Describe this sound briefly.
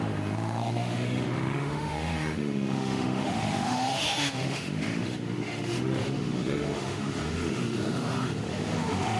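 Several motocross dirt bike engines revving and accelerating as the bikes ride past on a dirt track, their pitches rising and falling with each throttle change and overlapping throughout.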